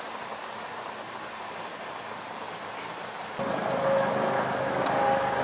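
Steady outdoor background hiss with two short high chirps a little before the middle; then, about three and a half seconds in, a louder mechanical drone with steady tones sets in and runs on, with one sharp click just after it starts.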